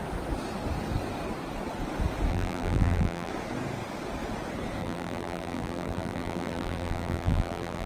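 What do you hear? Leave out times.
River water rushing over rocks and rapids, a steady, even hiss. A few brief low bumps of wind on the microphone break through now and then.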